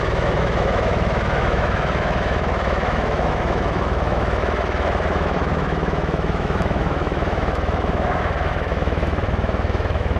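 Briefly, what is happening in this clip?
V-22 Osprey tiltrotor in helicopter mode on its landing approach.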